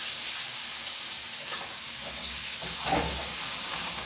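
Hot cooking oil sizzling steadily in a pan on the stove, with one sharp clank about three seconds in.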